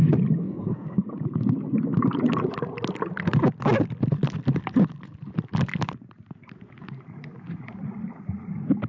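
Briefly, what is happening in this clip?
Muffled water sloshing and gurgling heard from underwater.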